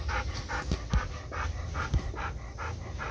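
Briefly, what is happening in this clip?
Golden retriever panting after a walk.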